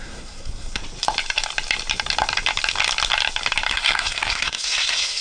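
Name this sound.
frying pan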